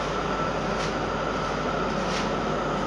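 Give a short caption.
Automatic atta (wheat flour) mill plant running: a loud, steady mechanical drone with a constant hum.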